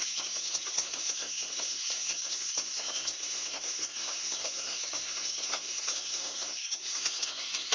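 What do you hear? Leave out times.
Small electric drive motors of an FLX micro drive RC car whining at a steady high pitch, with frequent clicking and knocking as the car runs around in a plastic Beyblade arena.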